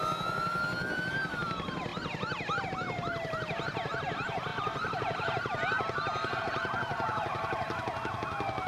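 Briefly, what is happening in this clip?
Interstate traffic noise from passing cars and trucks.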